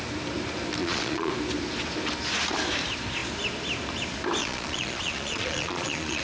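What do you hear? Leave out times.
Tennis ball hit back and forth in a baseline rally on a clay court.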